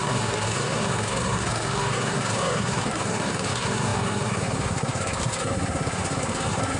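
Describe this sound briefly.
A 16 hp Briggs and Stratton single-cylinder overhead-valve Intek engine on a riding lawnmower running steadily, its valves freshly adjusted to cure hard starting.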